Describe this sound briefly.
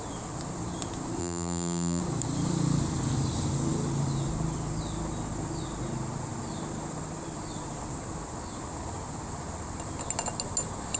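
Crickets chirping, a steady run of short repeated chirps over a low background hum.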